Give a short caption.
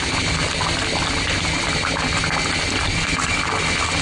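Thick haleem (lentil, grain and chicken stew) bubbling in a pot as it simmers down, with many small irregular plops and pops as bubbles break through the thickened surface.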